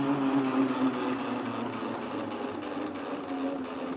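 A homemade generator's motor-driven rotor whirring with a low steady hum that slowly fades, just as its input battery is taken out.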